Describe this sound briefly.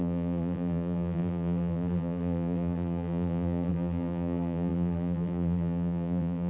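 Motorboat engine running at a steady, unchanging speed, a constant low drone over the rush of river water past the hull.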